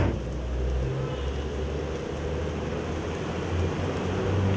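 Onions and green chillies frying in an iron kadai: a steady sizzle over a low hum, with two sharp clinks near the start.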